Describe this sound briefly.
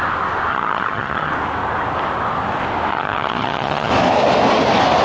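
Passing road traffic: vehicle noise swells and fades as traffic goes by.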